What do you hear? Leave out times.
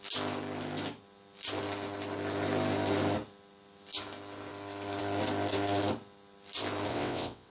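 Loud electrical buzz of a 50 Hz high-voltage arc fed by two series-connected potential transformers with microwave-oven-transformer ballasts.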